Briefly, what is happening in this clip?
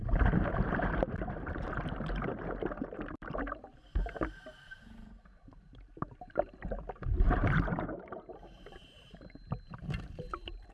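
Scuba regulator breathing heard underwater: a hiss on each inhale.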